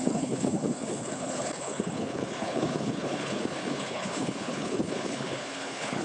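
Water jetpack in flight: the engine-driven pump in its floating base unit runs steadily, forcing water up the hose, mixed with the rush of the water jets spraying onto the water.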